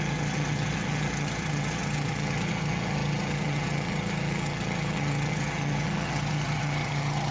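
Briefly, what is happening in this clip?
Small gas engine of a wheeled pressure washer running steadily under load, with the hiss of the high-pressure water jet on concrete.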